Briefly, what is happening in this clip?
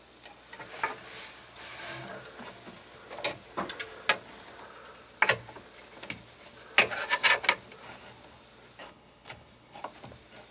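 Hands handling a plastic cable drag chain and a steel mounting strap against a metal plate: irregular clicks, clinks and brief scraping and rubbing.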